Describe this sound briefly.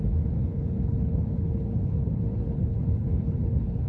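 Cabin noise of an Airbus A321-231 on approach with flaps extended: a steady low roar of airflow and its IAE V2500 turbofans.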